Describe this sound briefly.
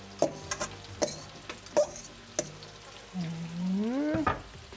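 A metal utensil clinks and scrapes irregularly against a stainless-steel bowl as cooked rice noodles are cut up in it, over a steady sizzle from a frying pan on the hob.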